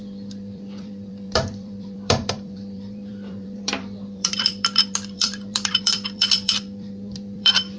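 A spoon clinking and scraping against a ceramic bowl as thick yogurt is scraped out into a blender jar. There are a few separate knocks at first, then a quick run of about a dozen ringing clinks over two seconds and one more near the end, over a steady low electrical hum.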